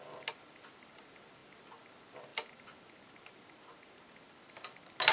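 A few sharp, faint ticks of a pen tip dotting marks onto a vinyl strap against a ruler, spaced a second or so apart, then a louder knock near the end.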